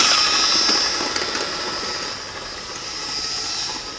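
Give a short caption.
Electric model train running on its track.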